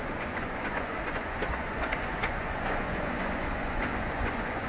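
Steady low rumble of vehicles, with faint scattered ticks.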